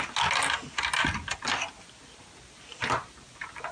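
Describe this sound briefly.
LEGO pieces clicking and clattering as they are handled and moved across a tabletop. The clicks come in two spells of quick clicks.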